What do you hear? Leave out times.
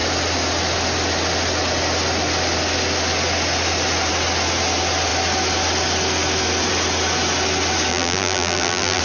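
Engine of a Vermeer 16-ton horizontal directional drilling rig running steadily: a deep, constant hum.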